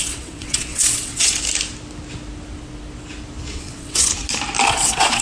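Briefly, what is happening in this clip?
Paper bag and wax paper crinkling as a sandwich is unwrapped and handled.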